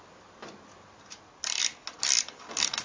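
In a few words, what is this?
welder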